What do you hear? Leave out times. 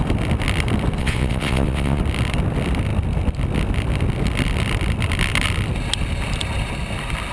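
Wind buffeting the microphone of a bike-mounted camera on a downhill ride. A wide front tyre rolls over snow-covered trail, with frequent short clicks and rattles from the bike over bumps.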